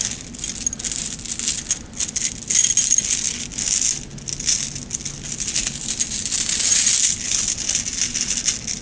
Sound effects > Objects / House appliances
Chain Drop
Small suite of a chain I have falling. A little quiet so you may want to raise the volume
Drop, Metal, Chain